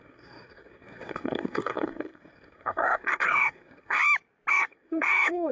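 Australian magpie splashing briefly in a shallow puddle while bathing, then giving about six short calls in quick succession, the last one sliding down in pitch.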